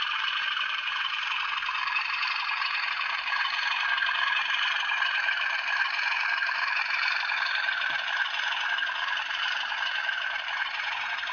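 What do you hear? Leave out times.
Sound-fitted model Class 37 diesel locomotives playing their recorded engine sound through small onboard speakers.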